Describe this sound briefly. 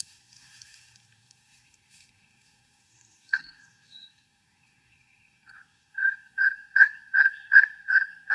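Wild turkey yelping.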